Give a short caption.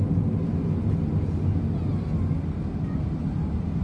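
Airbus A320 engines and airframe heard from inside the cabin as the airliner rolls slowly on the ground: a steady low rumble with a faint steady whine over it.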